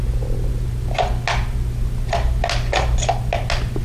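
Plastic clicks from a toy quadcopter's handheld transmitter, about nine sharp, irregular clicks as its sticks and buttons are worked to recalibrate the drone. A faint steady low hum lies underneath.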